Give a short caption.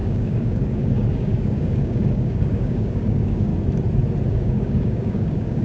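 Steady low rumble of a vehicle driving, road and engine noise heard from inside the cabin.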